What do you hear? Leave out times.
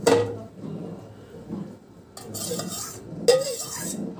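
Cooked rice being scraped from a bowl into a metal colander.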